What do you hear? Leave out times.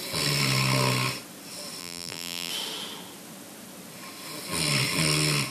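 A man snoring in his sleep.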